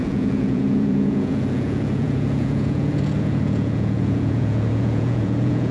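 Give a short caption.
Engine and road noise heard from inside a bus driving along a highway. A steady low engine drone over tyre rumble, its pitch shifting a few times as the bus changes speed.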